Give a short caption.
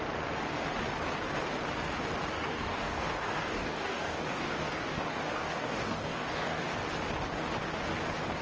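Wind rushing past a moving motorcycle, with the steady drone of the Benelli TNT 300's parallel-twin engine underneath.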